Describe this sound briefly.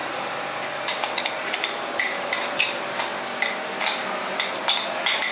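Metal spoon clinking and scraping against a terracotta bowl while minced mutton is stirred with spices.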